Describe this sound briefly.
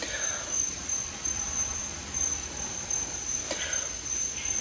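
Steady high-pitched chirring of crickets.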